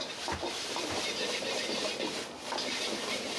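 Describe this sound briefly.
Egg fried rice sizzling in a wok, with the metal ladle clacking and scraping against the wok many times as the rice is stirred and tossed.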